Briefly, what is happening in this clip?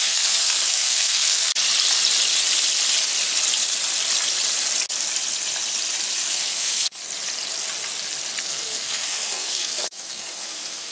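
Breaded chicken strips deep-frying in hot oil in a pot: a loud, steady sizzle and crackle of bubbling oil. The level jumps or drops abruptly several times.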